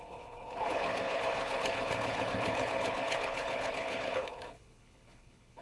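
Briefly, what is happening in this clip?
Juki sewing machine stitching a pinned quilt seam.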